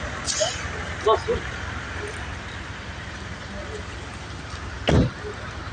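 A single sharp, loud thump about five seconds in, over a quiet background hiss, with a faint click and a brief faint voice-like sound near the start.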